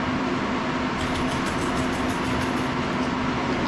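Steady low room hum with one constant low tone, and a quick run of light clicks about a second in, roughly seven a second for under two seconds, from small parts and tools being handled at a soldering bench.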